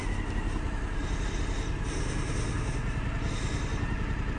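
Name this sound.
motorcycle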